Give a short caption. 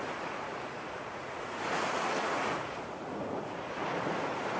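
Ocean surf.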